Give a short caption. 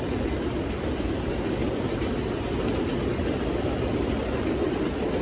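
Torrential rain falling: a steady, even rush of heavy rain.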